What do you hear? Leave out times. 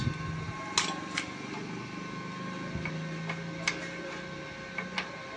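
Inverter arc welding machine idling with a steady faint whine made of several fixed tones, not striking an arc. Scattered sharp clicks and knocks from handling the cables and the switchboard run through it.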